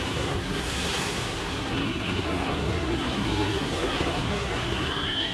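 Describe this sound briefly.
Water rushing and churning at the foot of a spinning raft water slide.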